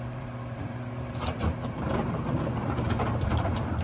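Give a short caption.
Mack LR rear-loader garbage truck's diesel engine idling steadily while plastic carts are tipped into the McNeilus hopper, with repeated knocks and clatter of carts and falling recycling.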